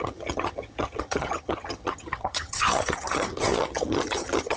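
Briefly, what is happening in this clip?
Close-miked crunching and chewing of a crumb-coated fried chicken cutlet.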